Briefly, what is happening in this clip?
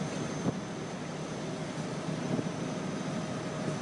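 River boat's engine running steadily at cruising speed, a constant drone with a thin high whine, over water rushing past the hull.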